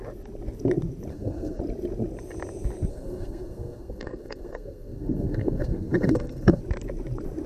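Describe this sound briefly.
Underwater sound of a scuba diver breathing through a regulator.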